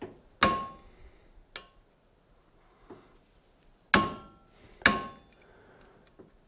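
Sharp metallic clicks with a short ring, three loud and two softer, from a click-type torque wrench loaded with a hanging 50-pound weight while its handle is adjusted for calibration.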